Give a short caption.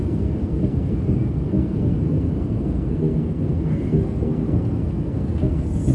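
Steady low rumble inside the cabin of an Airbus A350-900 airliner: jet engine and airflow noise in flight.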